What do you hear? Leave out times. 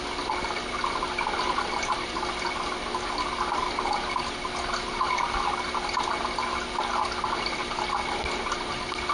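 Water trickling and dripping steadily, with a faint steady hum underneath and an occasional small click.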